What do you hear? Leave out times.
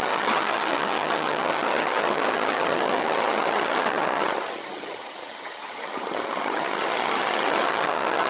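Surf washing onto a sandy beach.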